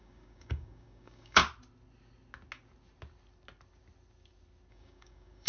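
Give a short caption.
Plastic calculator pressed under metal-spiked track shoes: scattered, irregular sharp clicks and cracks from its keys and case.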